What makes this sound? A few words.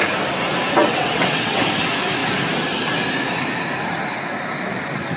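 steam locomotive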